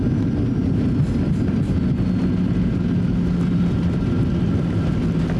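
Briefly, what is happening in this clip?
Cabin noise inside a Boeing 737-800 with CFM56 engines as it lands: a steady, loud rush of engine and air noise.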